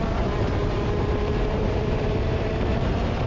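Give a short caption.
Vortex ROK Shifter kart's 125cc two-stroke engine running hard at racing speed, heard from on board. Its note climbs and drops over and over as the driver shifts gears and brakes for corners.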